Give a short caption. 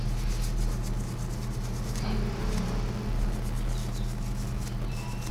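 Light rubbing and scratching with a few small clicks as a desktop CPU is handled and wiped by hand.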